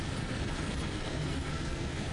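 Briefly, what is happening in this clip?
Interior of a Link light rail car running on the line: a steady rumble of wheels on rail, with the electric traction motors whining and rising in pitch as the train gathers speed.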